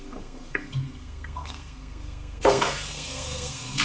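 A few light clicks and knocks, then a kitchen tap is turned on about two-thirds of the way in and water runs hissing into the sink.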